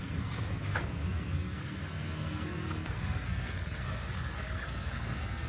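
Low, steady rumble of wind buffeting the microphone outdoors, with a faint tick about half a second in.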